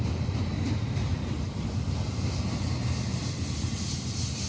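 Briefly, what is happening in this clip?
Double-stack intermodal train's loaded well cars rolling past close by: a loud, steady rumble of steel wheels on rail.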